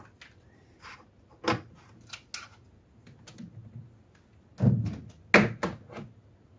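Scattered light clicks and taps of clear plastic cube stands and puzzle cubes being handled and set down on a wooden shelf, with a soft thud about four and a half seconds in and the sharpest click just after it.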